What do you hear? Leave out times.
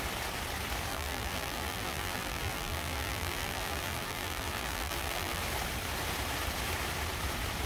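Thunderstorm rain falling hard on a tent's fabric: a steady, even hiss with a low rumble underneath that swells slightly now and then.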